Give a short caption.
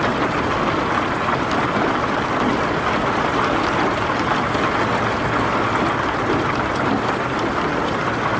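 Steady, faint rainfall, with scattered small ticks of drops hitting a surface.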